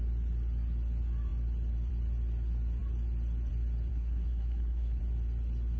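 A steady low hum, unchanging throughout.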